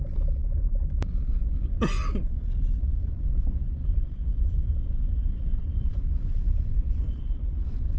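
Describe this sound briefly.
Steady low rumble of road and engine noise inside a moving car's cabin.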